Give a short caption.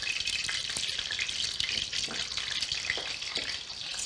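Zucchini slices frying in hot oil in a stainless steel skillet: a steady sizzle as the slices are laid in and turned with tongs.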